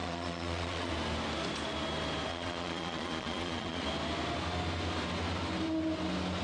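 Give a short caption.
Class 142 Pacer diesel multiple unit's underfloor diesel engine running at a station platform.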